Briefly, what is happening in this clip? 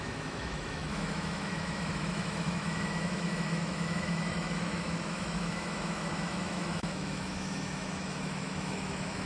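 Engine of a pickup truck fitted with an auxiliary-powered track unit, running steadily under load as it drives through shallow water and mud, over a constant rushing noise.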